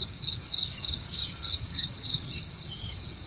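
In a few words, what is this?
insect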